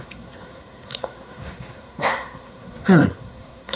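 A person's mouth while tasting a sip of water: faint lip smacks and tongue clicks, a breath out about two seconds in, then a short "mm" hum that falls in pitch about three seconds in.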